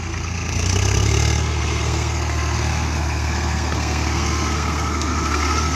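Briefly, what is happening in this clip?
Eicher 5660 tractor's diesel engine running steadily under load, hauling a fully loaded sugarcane trolley.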